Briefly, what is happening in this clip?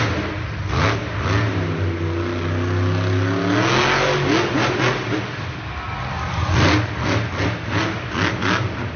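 Monster truck engine running loud, revving up and falling back several times in long surges.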